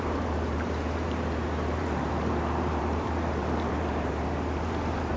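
Steady low drone of a large lake freighter's engines under way on the river, the gearless bulk carrier Tim S. Dool.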